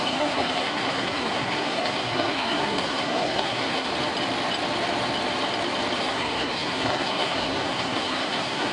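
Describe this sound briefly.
Logan metal lathe running steadily under power feed, its spindle turning an end mill in the collet as it mills a tool-post nut block: a continuous machine hum with gear and belt noise and the cutter working the metal.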